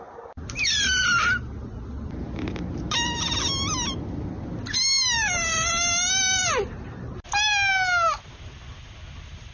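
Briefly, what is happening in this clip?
Kittens meowing.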